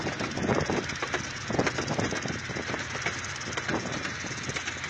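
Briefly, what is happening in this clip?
Miniature train's open riding cars rolling along the track: a steady running rumble, broken by frequent, irregular clacks and rattles of the wheels and cars.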